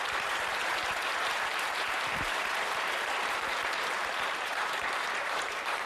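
Studio audience applauding steadily, dying away a little near the end.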